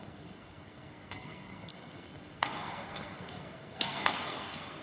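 Badminton rackets hitting the shuttlecock in a rally, sharp cracks that echo around a large sports hall. A faint hit comes about a second in, then loud hits near the middle and again near the end, the last two in quick succession.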